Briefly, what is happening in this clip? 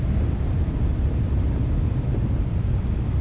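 Wind buffeting the microphone of a Suzuki Grasstracker Big Boy motorcycle on the move, with its single-cylinder engine running steadily underneath.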